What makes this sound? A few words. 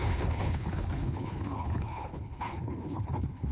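paint bomb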